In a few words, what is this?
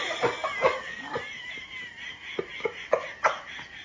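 laughter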